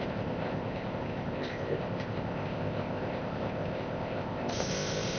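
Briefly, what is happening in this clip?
City bus heard from inside the cabin.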